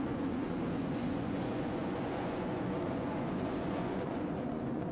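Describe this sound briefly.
A fixed-wing aircraft's engines running at take-off power as it departs.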